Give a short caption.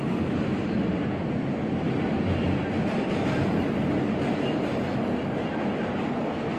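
A Siemens R160B subway car running at speed through a tunnel, heard from inside the car: a steady rumble and rail noise, with a few clicks from the wheels over the rails.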